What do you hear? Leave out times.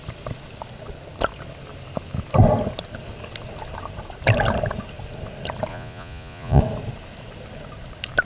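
Muffled underwater sound picked up by a submerged camera.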